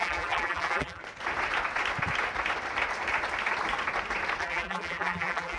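Audience applauding, the dense clapping of many hands, dipping briefly about a second in.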